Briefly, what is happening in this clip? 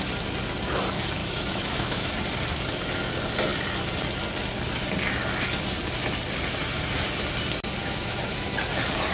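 Spanish rice with tomato, corn and peas sizzling faintly and steadily in a skillet as it cooks, with a spoon stirring through it and a couple of sharp clicks of the spoon against the pan.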